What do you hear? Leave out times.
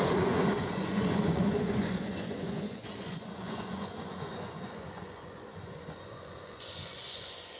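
ČD Regionova diesel railcar running close by.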